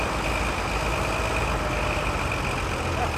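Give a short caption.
Tractor engines running steadily under load while pulling ploughs through the soil. First a Roadless 115 four-wheel-drive tractor.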